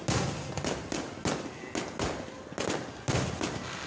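Aerial fireworks bursting in a rapid series of booms and cracks, roughly three a second, each trailing off briefly before the next.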